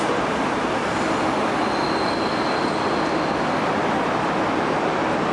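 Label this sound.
vehicle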